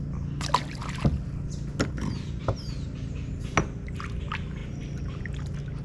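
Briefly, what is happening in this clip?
Light water splashes, drips and knocks from handling fish and line in a wooden canoe, a scattering of separate sharp strokes over a steady low hum.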